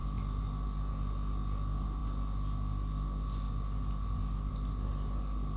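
Steady low electrical hum with a thin high tone and a light hiss: the recording's background noise, with nothing else happening.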